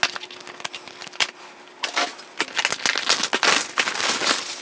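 Clear plastic wrap being torn and peeled off a filament spool box: crinkling and crackling plastic with a few sharp snaps in the first couple of seconds, then denser crinkling through the rest.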